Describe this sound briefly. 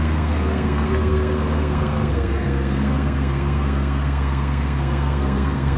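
Diesel engine of a truck-mounted Moffett forklift running while unloading.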